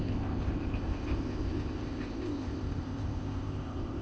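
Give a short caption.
Bombardier Primove battery-powered low-floor tram running past on its rails.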